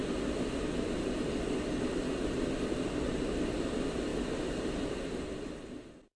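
Steady hiss and static of the Apollo 11 lunar-surface radio downlink with no voice on it, fading and then cutting off suddenly about six seconds in.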